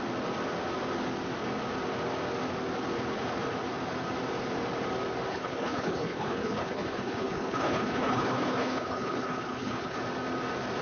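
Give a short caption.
Plastic film washing and recycling line machinery running steadily.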